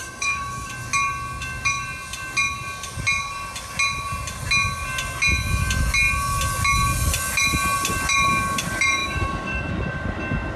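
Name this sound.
train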